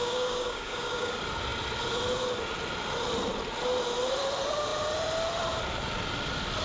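Sur-Ron electric dirt bike's motor whining, the pitch climbing in steps as the bike accelerates. Under it runs a steady rush of wind and tyre noise on the dirt trail.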